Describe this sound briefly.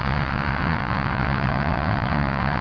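International DT466 7.6-litre inline-six turbo diesel engine of a 2006 International 4400 truck running steadily.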